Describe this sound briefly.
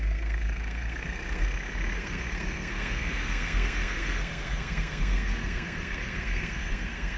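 Go-kart engine heard from the onboard camera as the kart laps the track.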